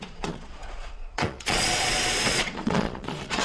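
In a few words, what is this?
cordless drill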